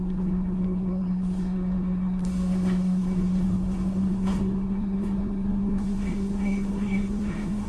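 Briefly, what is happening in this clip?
Scania OmniCity bus engine running steadily, heard from inside the passenger saloon, with a few sharp clicks.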